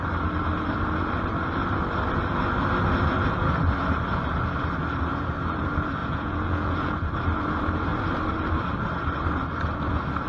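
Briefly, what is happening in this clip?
Quad bike engine running as the ATV rides over rough dirt and grass, its pitch rising and falling a little with the throttle.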